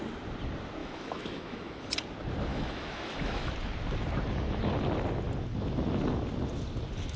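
Wind buffeting the microphone with river water lapping, growing stronger from about three and a half seconds in. A couple of brief clicks come early.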